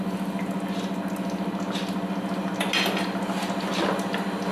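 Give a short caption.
Potatoes simmering in water in a pan: a steady watery hiss over a constant low hum.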